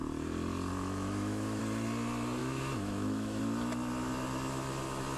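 Quad (ATV) engine accelerating hard through the gears: its pitch climbs steadily, drops sharply at an upshift about three seconds in, then climbs again and drops at another shift at the end.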